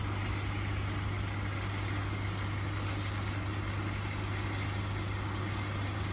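Steady low hum under a constant hiss, unchanging throughout.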